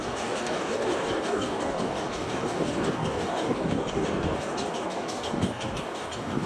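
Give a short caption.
Freight train of tank cars rolling past at close range, steel wheels running on the rails in a steady rumble.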